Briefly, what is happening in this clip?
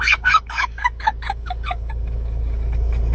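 Laughter.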